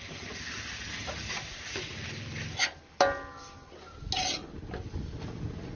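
Chicken gizzards frying in butter and tomato paste in an aluminium wok, sizzling as they are stirred with a metal spoon. About three seconds in, the spoon strikes the wok with a brief metallic ring, and a second short scrape follows a second later.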